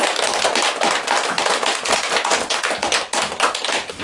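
Audience applauding: many quick, overlapping hand claps.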